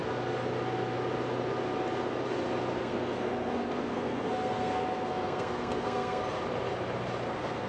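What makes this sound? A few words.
freight train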